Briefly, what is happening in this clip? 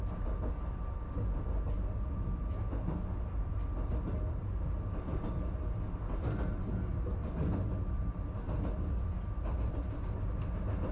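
Narrow-gauge (762 mm) electric train running on the Yokkaichi Asunarou Railway Utsube Line, heard inside the driver's cab: a steady low rumble of the running gear with a faint steady tone and scattered clicks of the wheels on the track.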